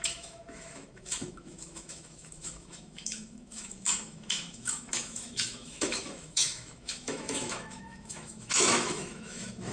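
Close-miked eating sounds: wet chewing and lip smacks of a person eating rice and fried fish by hand, heard as irregular sharp clicks. A louder scraping burst comes near the end.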